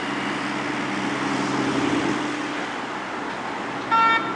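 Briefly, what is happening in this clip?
Motorway traffic running.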